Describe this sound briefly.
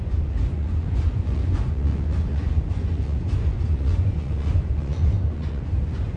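Double-stack intermodal freight train rolling past. Its container-laden well cars make a steady low rumble.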